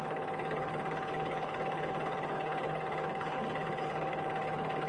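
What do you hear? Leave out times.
Steady mechanical hum and hiss with one constant whine, unchanging throughout.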